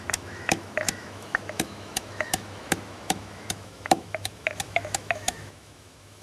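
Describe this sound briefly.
Stone pestle pounding in a stone mortar.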